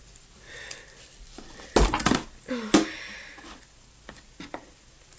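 A small plastic slime container being pulled open, with a loud sharp snap about one and a half seconds in and a second sharp knock about a second later, amid light plastic handling sounds.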